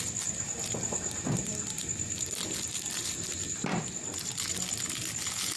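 Plastic bait packet crinkling and being handled while its powder is shaken into a plastic bowl, with a scatter of small clicks and two heavier knocks, about a second in and about three and a half seconds in.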